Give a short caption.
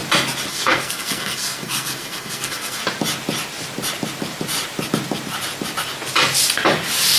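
Pencil writing on paper.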